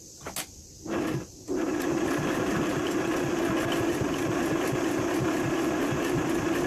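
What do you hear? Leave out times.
Home sewing machine stitching through thick layers of denim: a short burst.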